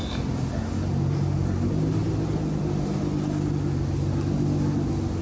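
Nissan GT-R's engine idling with a steady low growl, which strengthens slightly about half a second in.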